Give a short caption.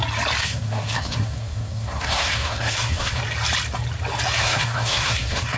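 Water splashing and trickling, with scattered small knocks, over a steady low hum.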